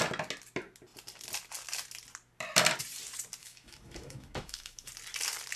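Clear plastic wrapper of a football trading-card pack crinkling and tearing as it is peeled off by hand, in irregular crackles, the sharpest about two and a half seconds in.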